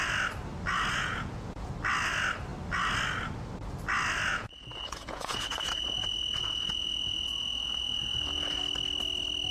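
A crow cawing five times, harsh calls about a second apart. Then, about four and a half seconds in, a steady high-pitched insect trill with a fast flutter takes over.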